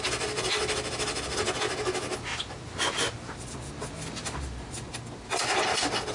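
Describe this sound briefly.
Hand file rasping back and forth over the soldered patch on a stainless-steel Supertrapp muffler, smoothing down the solder that plugs its holes. The strokes are steady, with two short pauses.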